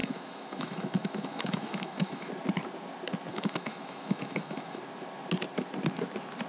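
Typing on a computer keyboard: quick, irregular key clicks, with one sharper click nearly five and a half seconds in.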